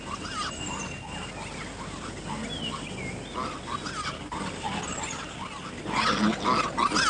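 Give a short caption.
Wild piglets squealing.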